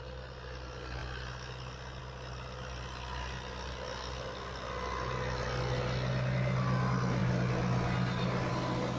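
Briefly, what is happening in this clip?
Fiat 640 tractor's four-cylinder diesel engine running steadily under load while pulling a tine cultivator through a field.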